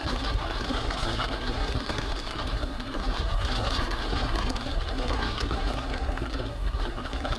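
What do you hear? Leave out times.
Rockrider XC50 mountain bike ridden fast over a rough, rutted dirt track: a continuous loud rumble of tyres on dirt and gravel, with the frame and parts rattling and clattering over the bumps.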